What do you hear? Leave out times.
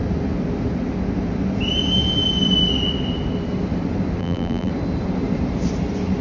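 Passenger train rolling through a station with a steady low rumble.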